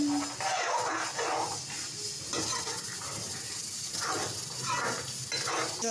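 Steel spoon stirring and scraping a thick ground bottle gourd and onion paste around a metal kadhai in irregular strokes, with the paste sizzling in hot oil.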